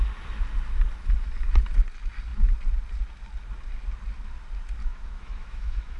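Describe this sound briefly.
Wind buffeting a helmet-mounted camera's microphone during a fast mountain bike descent, over a steady hiss of tyres rolling on dry dirt trail, with a few short knocks as the bike hits bumps.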